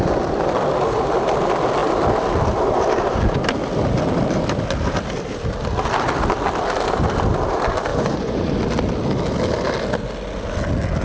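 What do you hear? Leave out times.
Skateboard wheels rolling on rough pavement, a steady rumble, with a few sharp clacks of the board.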